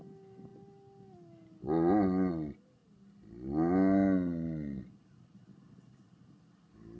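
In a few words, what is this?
dog howl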